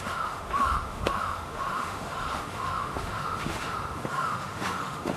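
A crow cawing over and over, a quick even series of short calls at about two or three a second.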